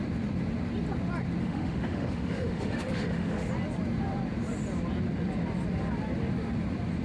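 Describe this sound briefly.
Steady, loud drone inside a parked Airbus A321 cabin: a low hum holding a few steady tones, with faint passenger chatter underneath.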